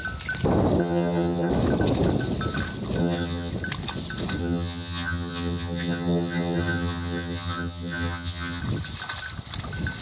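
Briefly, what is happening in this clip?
Water buffalo grazing close by, cropping grass, in an uneven rustling noise.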